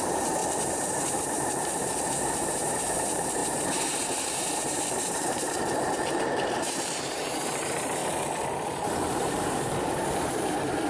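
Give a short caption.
Live-steam model truck running under steam: a steady, loud hissing noise from its steam plant.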